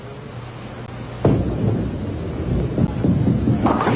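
Bowling ball released onto a wooden lane: a sudden thud about one and a half seconds in, then a low rumble as the ball rolls toward the pins.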